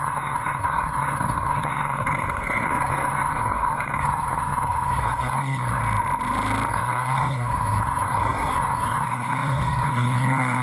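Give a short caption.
Motorcycle engine running while riding through city traffic.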